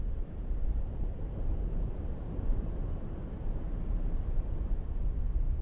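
Ocean surf breaking against rocks and washing up a sand-and-pebble beach: a continuous rushing with a heavy low rumble, swelling a little in the middle.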